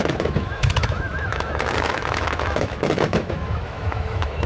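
Fireworks display: rapid crackling pops from many bursting stars, with a few louder bangs near the start, about a second in, and around three seconds in.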